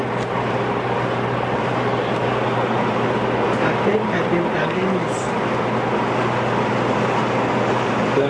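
Steady hiss from a two-way radio receiver with faint, broken voices coming through it and a constant low hum.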